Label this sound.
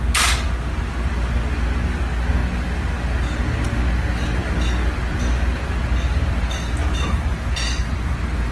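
camera shutter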